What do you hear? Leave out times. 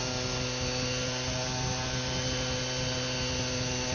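Electric random-orbit sander running with a steady hum.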